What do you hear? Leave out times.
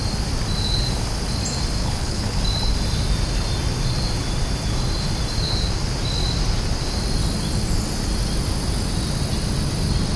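Insects chirping in the woods.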